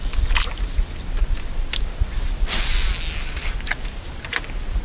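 Fishing rod and reel being worked from a boat: a few sharp clicks and a brief hiss about three seconds in, over a steady low rumble.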